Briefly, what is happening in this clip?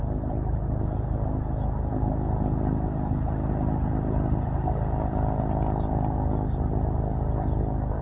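Single-engine light airplane's engine and propeller running steadily at idle on the ground, an even pitched drone over a low rumble.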